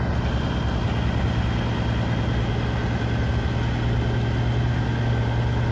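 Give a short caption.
Caterpillar 3406E inline-six diesel of a Kenworth W900 log truck idling steadily.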